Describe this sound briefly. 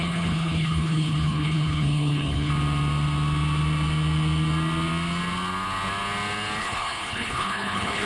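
Honda NC30 (VFR400R) race bike's 400 cc V4 engine under racing load on track, heard from on board. The engine note falls and rises repeatedly.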